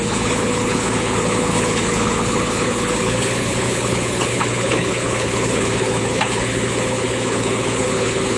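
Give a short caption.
Diesel engines running steadily: a JCB 3DX backhoe loader working its arm and bucket and a Mahindra tractor idling.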